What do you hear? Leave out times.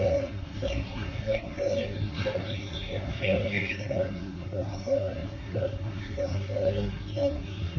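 Birds calling.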